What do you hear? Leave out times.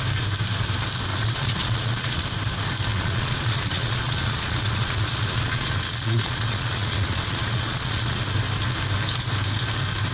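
Chopped garlic, sliced shallots and ginger sizzling steadily in hot oil in an aluminium pot as the aromatics are sautéed golden brown, with a metal spoon stirring now and then, over a low steady hum.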